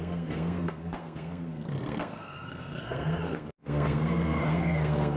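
Loud street crowd of cheering fans, with sharp firecracker pops in the first two seconds over a steady low drone. The sound cuts out for an instant just under four seconds in and comes back louder.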